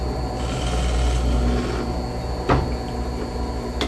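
Harbor Freight 8-inch benchtop drill press running with a steady hum and a thin high whine while its bit bores a hole in a wooden board, the cutting heard as a hiss for a second or so. A single knock follows, and about four seconds in the motor is switched off with a click and the whine stops.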